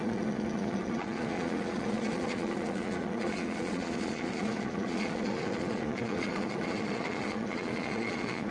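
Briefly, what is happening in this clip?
Metal lathe running under cutting load, its turning tool peeling shavings off a spinning epoxy-resin cylinder. A steady motor hum runs under the scraping of the cut, and a higher whine swells and fades a couple of times.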